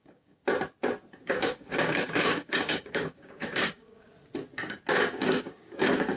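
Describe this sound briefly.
A mixer grinder being opened up by hand: a busy run of clicks, taps and scrapes as its housing and fasteners are worked loose, coming in uneven spells with short pauses.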